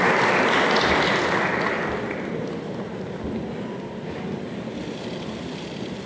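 Audience applauding in a large hall. The clapping dies away about two and a half seconds in, leaving only faint hall noise.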